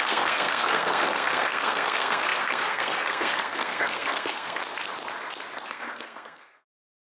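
Audience applauding, the clapping slowly dying down and then cut off abruptly about six and a half seconds in.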